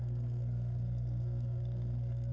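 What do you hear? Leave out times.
Steady low hum of aquarium pumps, heard through the water by an underwater camera, with a hiss of moving water over it. It stays the same throughout.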